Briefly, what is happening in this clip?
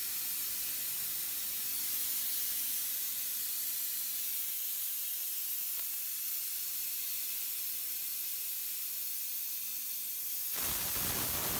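Compressed air hissing steadily out of a truck's primary air tank through its opened drain valve, as the tank is bled down to test the one-way check valve between the primary and secondary tanks.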